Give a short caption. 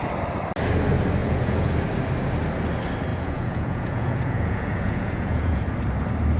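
Outdoor street ambience: a steady low vehicle rumble under a hiss of background noise.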